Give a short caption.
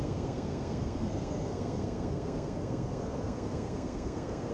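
Ocean surf breaking and washing up a sandy beach: a steady, unbroken rush of noise.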